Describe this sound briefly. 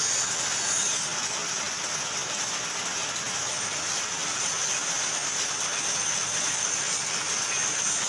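Flywheel-driven, wire-fed screw-making machines running with a steady, rapid mechanical clatter.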